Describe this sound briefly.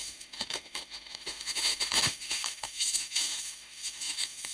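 Seam ripper picking out the stitches of a fabric knee-guard strap: a run of small snips and pops as the threads are cut.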